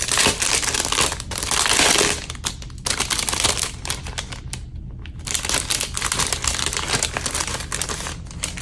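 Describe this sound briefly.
Plastic packaging being torn open and handled, crinkling in irregular bursts with a few short pauses.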